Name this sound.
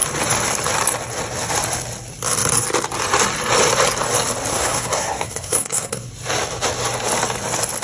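ceramic tiles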